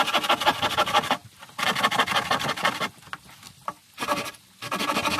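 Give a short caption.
Hand saw cutting through green bamboo poles in quick, steady back-and-forth strokes.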